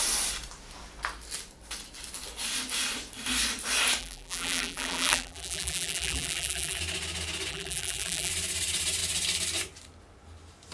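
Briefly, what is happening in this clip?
Fine-grit sandpaper (P800 to P1500) rubbed over a rusty steel axe head in long runs of fast back-and-forth strokes, with short pauses between runs.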